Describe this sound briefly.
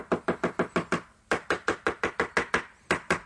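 The dust bag of a Ryobi RROS18C brushless random-orbit sander knocked rapidly against a wooden board to empty out the sanding dust.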